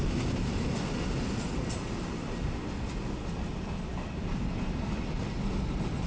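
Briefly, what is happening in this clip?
Freight train passing, hauled by an ÖBB electric locomotive.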